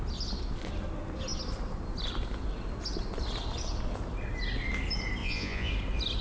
playground, Maybachufer, Berlin, Deutschland - playground ambience
cold SUnday early evening, playground Schinkestr./Maybachufer, normally you'd expect a few parents with kids here, but it's cold and there's corona virus spreading. A few youngsters playing soccer, very rough and obviously contrary to the rules of conduct demanded by the government.
(Sony PCM D50, DPA4060)